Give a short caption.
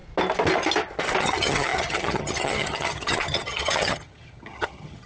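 Gloved hands rummaging through rubbish in a wheelie bin.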